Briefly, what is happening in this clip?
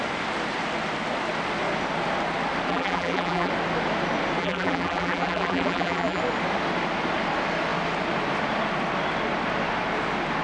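Very heavy rain pouring onto paving and a road: a dense, steady hiss of splashing water that does not let up.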